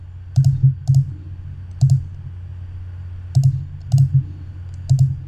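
Computer mouse button clicks, about eight short sharp ones at uneven intervals, some in quick pairs, as fill colours are picked from a menu, over a steady low hum.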